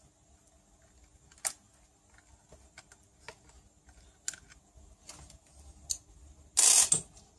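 Small clicks and ticks of a screwdriver and metal screw as a screw is backed out of the plastic front suspension arm of a Wltoys A959 RC buggy. Near the end comes one louder, brief scraping clatter of parts handled on a wooden table.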